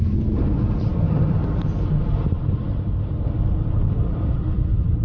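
Car driving on a wet road, heard from inside the cabin: a steady low engine and tyre rumble, with a hiss in the upper range that drops away about two seconds in.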